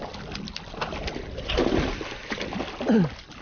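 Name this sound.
fish splashing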